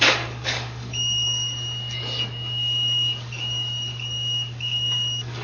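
Multimeter continuity beep on furnace wiring: one steady high-pitched tone lasting about four seconds, with a few brief breaks, beginning about half a second in. A steady low hum runs underneath, and there is brief handling rustle at the start.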